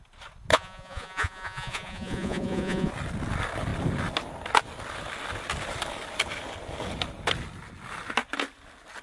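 Skateboard wheels rolling on rough asphalt with a rumble, and several sharp wooden clacks of the board's tail popping and landing.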